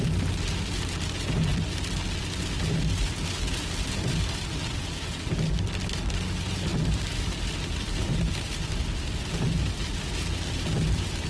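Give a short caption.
Heavy rain pattering on a car's windscreen and body, heard from inside the moving car.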